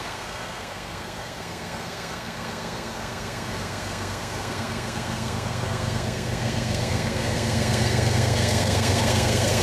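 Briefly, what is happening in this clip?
BNSF train passing.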